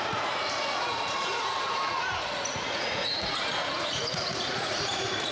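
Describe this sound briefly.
Live indoor basketball game sound: a basketball bouncing on a hardwood court, short high sneaker squeaks, and the voices of players and spectators, all echoing in a large gym.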